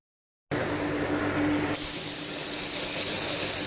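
Stainless steel colloid mill running steadily, a motor hum under grinding noise, with a loud hiss that comes in about two seconds in. The sound drops out for about half a second near the start.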